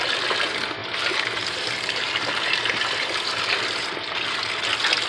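Water pouring steadily into the drum of a top-loading washing machine as it fills for a wash.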